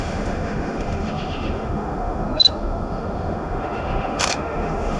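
Small birds chirping faintly over a low background hiss, with one louder, short high chirp about halfway through and a brief click near the end.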